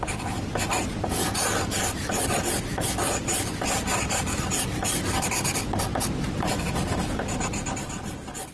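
Pencil sketching on paper: quick, scratchy back-and-forth strokes with a few sharper ticks as the lead touches down, stopping abruptly near the end.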